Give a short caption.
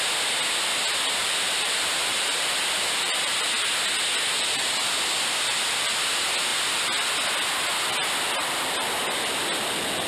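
Zlin 50 aerobatic plane in flight, heard from a camera mounted outside on the airframe.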